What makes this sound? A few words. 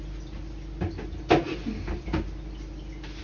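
plastic jug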